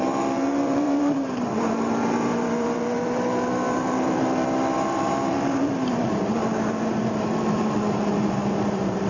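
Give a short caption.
Ferrari sports car engine heard from inside the cabin, revving up through the gears.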